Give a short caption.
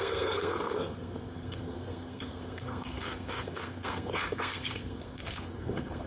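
Close-up eating of a seafood boil.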